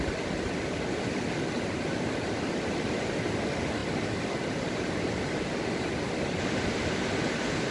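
A nearby mountain stream rushing, a steady even hiss of water.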